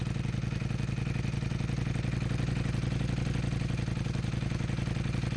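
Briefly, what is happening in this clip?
Ducati Panigale V4 Speciale's 1,103 cc Desmosedici Stradale V4 engine idling steadily, with no revs.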